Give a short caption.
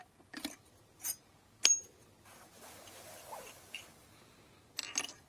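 Recoilless rifle's breech being opened and closed by hand: a series of sharp metallic clicks and clanks.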